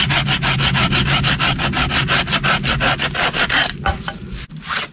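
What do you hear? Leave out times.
Hand saw cutting wood in steady, quick back-and-forth strokes.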